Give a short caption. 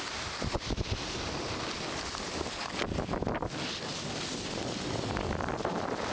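Wind buffeting the camera microphone while moving downhill, over a steady rush of snow sliding under a snowboard.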